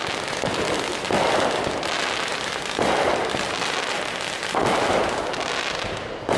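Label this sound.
fireworks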